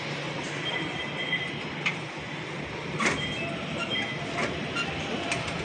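Busy light-rail station ambience: a steady low rumble of trains and machinery, with short high beeps and a few sharp clicks.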